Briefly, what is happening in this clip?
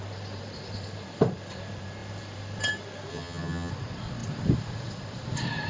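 Loose motorcycle cam timing chain and metal parts clinking and rattling as the chain is handled and threaded onto the crankshaft sprocket. Scattered sharp clinks.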